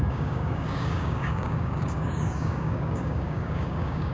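Steady low outdoor rumble of urban background noise with no distinct event, a few faint clicks about two and three seconds in.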